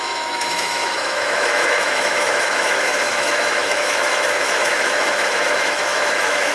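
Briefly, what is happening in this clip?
A milling machine drilling a hole through thick steel plate: the spindle runs with a steady whine while the twist drill grinds through the metal.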